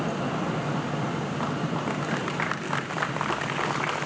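Crowd applauding: a steady wash of clapping, with sharper nearby claps standing out more and more from about one and a half seconds in.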